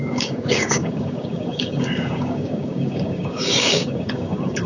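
Close-miked eating by hand: wet chewing and sharp lip smacks while eating buffalo meat curry with finger-millet dhido, with a short breathy burst about three and a half seconds in.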